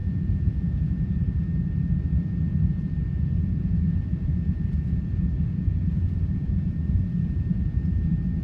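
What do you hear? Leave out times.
Steady low roar of an Airbus A380-800's four jet engines and airflow heard inside the passenger cabin during the climb-out, with a thin steady high tone throughout.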